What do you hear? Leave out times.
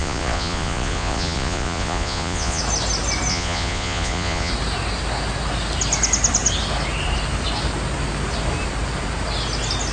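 Songbirds calling.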